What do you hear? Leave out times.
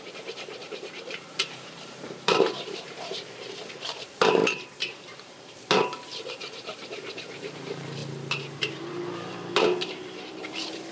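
Metal spatula scraping and clanging against a wok as noodles are stir-fried, over a steady sizzle. The sharp, ringing strikes come in irregular clusters of several at a time, with quieter scraping between.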